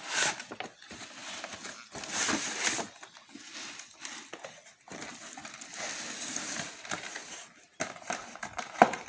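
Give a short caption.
Cardboard box and plastic packaging of a toy dollhouse being opened and handled: irregular rustling, crinkling and tearing, with scattered sharp knocks and clicks as the plastic house is pulled out of its cardboard tray.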